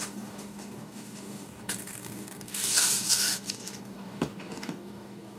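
Sprinkles shaken from a plastic shaker container into cake batter: a brief rattle, then a louder rattling pour of about a second, followed by a couple of light knocks of the container on the counter.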